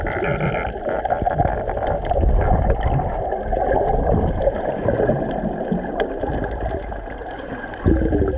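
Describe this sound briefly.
Muffled underwater noise picked up by a submerged camera: water rushing and bubbling continuously.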